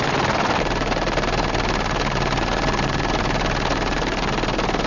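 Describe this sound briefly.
Steady helicopter noise, rotor chop and engine drone, heard from aboard the camera helicopter.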